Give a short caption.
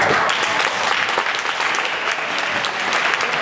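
An audience applauding in a hall, a dense clatter of many hands clapping that starts all at once right after an announcement.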